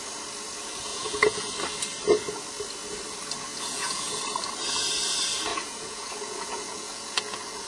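Underwater sound of a scuba diver on a regulator. A few soft knocks and bubble pops come early, then a hiss of breathing gas lasting about two seconds, from about three and a half seconds in.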